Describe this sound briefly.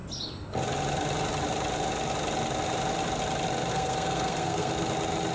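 Industrial pico (overlock) machine sewing a rolled pico edge along the edge of a cloth.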